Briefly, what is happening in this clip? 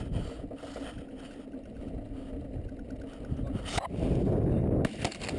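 Wind and rustling against a layout blind in corn stubble.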